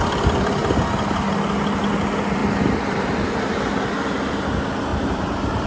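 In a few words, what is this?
dump truck engine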